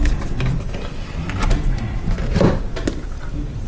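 Small clicks and taps of nail-stamping tools handled against a metal stamping plate, with one sharp click about two and a half seconds in.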